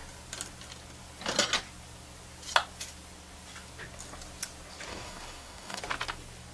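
Scattered small clicks and light taps of tools being handled on a workbench, over a faint steady low hum.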